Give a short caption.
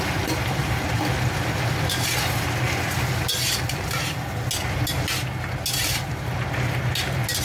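Shrimp, cucumber and tomato stir-fry sizzling in a pan over a steady low hum.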